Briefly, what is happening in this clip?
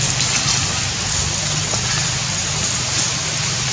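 Steady low hum under an even hiss.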